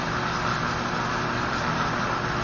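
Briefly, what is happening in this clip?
Hurricane wind and heavy rain: a loud, steady rushing noise that changes abruptly several times.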